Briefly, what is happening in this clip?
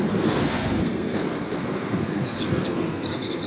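Small waves washing on a shingle-and-sand shore, with wind buffeting the microphone.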